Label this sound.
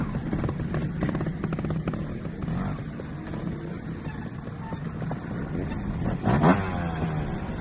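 motorcycle engine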